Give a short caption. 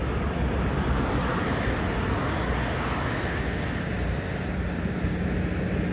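Steady low rumble of distant engines across open water.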